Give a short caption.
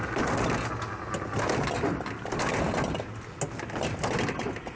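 Irregular knocks, bumps and scraping as a fridge is pushed and handled, with several sharp knocks.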